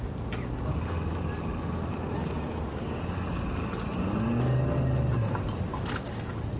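Engine idling with a steady low hum; about four seconds in it revs briefly, the pitch rising and falling back over about a second, then settles again. A sharp click follows shortly after.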